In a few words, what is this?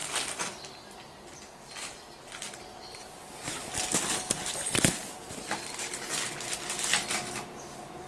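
handling noise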